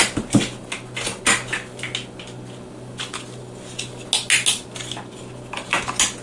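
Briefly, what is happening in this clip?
Large plastic building blocks clicking and knocking together as they are handled and pressed into place by hand: irregular clusters of sharp clicks with pauses between.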